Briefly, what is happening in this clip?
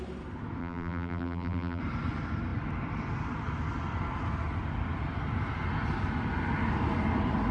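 Airbus A321 jet engines running on final approach, a steady noise with a high whine that slowly drops in pitch.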